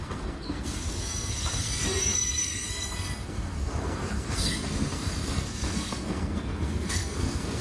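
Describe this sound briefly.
Freight train of boxcars and tank cars rolling past at close range: a steady, loud rumble of wheels on rails, with high-pitched wheel squeal that comes and goes.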